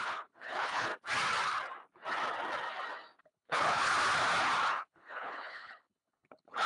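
Breathing in a full-face scuba mask, picked up by the microphone inside the mask: a run of loud whooshes of air, about seven breaths with short gaps between them.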